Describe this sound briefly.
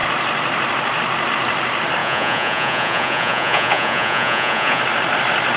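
Duramax V8 turbodiesel in a Chevrolet Silverado running, with coolant contaminating its oil.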